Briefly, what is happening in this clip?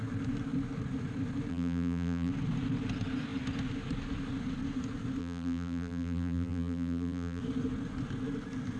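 Garden-scale model train running along its track.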